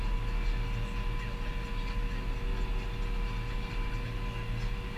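Tractor engine running steadily while driving, heard from inside the cab, with a steady high whine over the engine drone.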